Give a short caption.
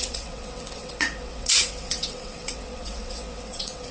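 Pliers clicking and snapping against a plastic ear-defender cup: irregular sharp snaps, about half a dozen loud ones among fainter clicks.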